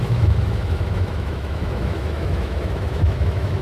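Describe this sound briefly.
Inside a car driving through heavy rain: the steady low drone of the engine and tyres under a constant rush of rain hitting the roof and windscreen.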